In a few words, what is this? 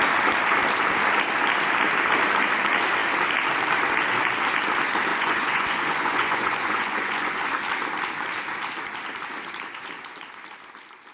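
applause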